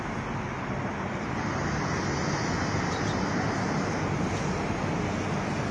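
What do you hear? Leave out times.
Steady engine and tyre noise of a Hummer H3 SUV driving slowly across a parking lot.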